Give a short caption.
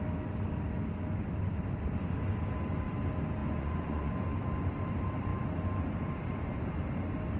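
Airbus A321neo airliner's jet engines running at low power as it taxis.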